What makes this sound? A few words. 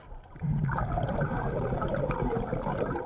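scuba bubbles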